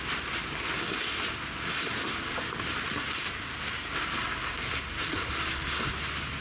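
Footsteps crunching and rustling in dry fallen leaves, with short irregular crackles, along with tent canvas being handled as a pole is set.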